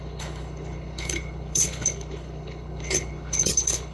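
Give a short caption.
Steel cylinder-head bolts and a socket extension clinking as the bolts are unscrewed and gathered into a hand: a string of irregular sharp metallic clinks, some with a brief ring. A steady low hum runs underneath.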